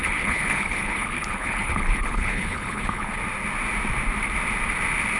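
Mountain bike rolling fast over a gravel forest track: a steady rumble and hiss of tyres on gravel and wind on the microphone, with a few small clicks from the bike.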